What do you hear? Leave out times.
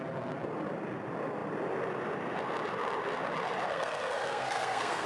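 F-15C Eagle fighter jet taking off on afterburner.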